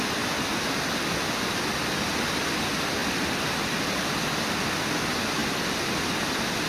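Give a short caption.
Steady, unbroken rush of Brooks Falls, river water pouring over the lip of the falls.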